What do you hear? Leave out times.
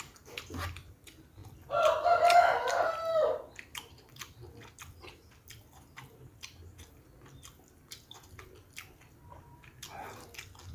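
Close mouth sounds of a man eating noodles, rice and fried fish: chewing and lip smacks in many small clicks.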